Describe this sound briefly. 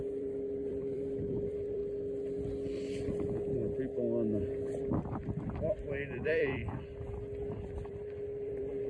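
Electric scooter's motor whining at a steady pitch while it cruises along a paved path, over tyre and wind noise.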